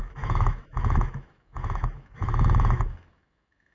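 Electric gel blaster fired on full auto, its motor and gearbox cycling rapidly in about five short bursts over three seconds.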